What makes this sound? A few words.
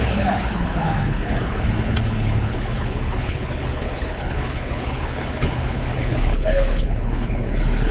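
traffic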